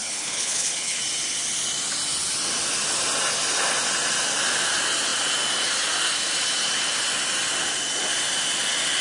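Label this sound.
pressure washer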